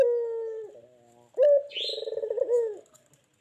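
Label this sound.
dove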